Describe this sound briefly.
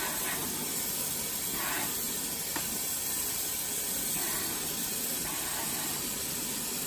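Steady hiss of glassworking bench torches burning as glass is shaped in the flame.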